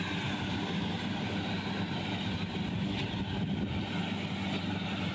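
Combine harvester engine running steadily: a loud, even drone with a low hum.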